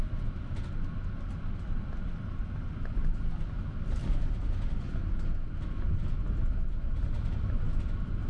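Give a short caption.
City bus driving, heard from inside the passenger cabin: a steady low rumble of engine and road noise, with a faint steady whine and a few light clicks.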